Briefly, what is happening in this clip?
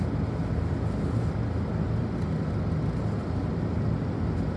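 City bus interior.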